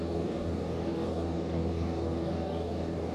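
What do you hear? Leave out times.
Steady, unchanging drone of the Grumman AA-5B Tiger's four-cylinder Lycoming O-360 engine and propeller in level cruise, heard from inside the cockpit.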